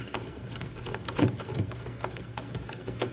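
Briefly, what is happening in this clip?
Irregular clicks and taps of a screwdriver driving screws into the bezel of a Coinco Mag bill validator, with the metal bezel and plastic housing knocking as they are handled. A steady low hum runs underneath.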